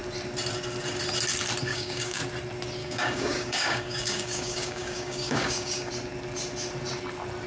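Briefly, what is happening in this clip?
Spatula and metal tongs scraping and knocking against a large metal wok as a full load of noodles is tossed and mixed.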